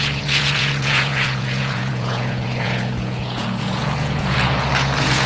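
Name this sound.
aircraft engine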